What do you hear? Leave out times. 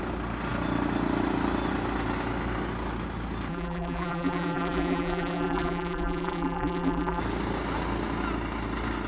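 Wheat thresher driven by a Kubota MU5501 tractor's diesel engine, running under load as bundles of wheat are fed into its drum.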